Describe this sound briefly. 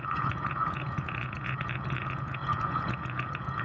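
Track bicycle at racing speed on a wooden velodrome: a steady rushing noise of tyres on the boards and air past the bike, with many small rattles from the bike-mounted camera and frame.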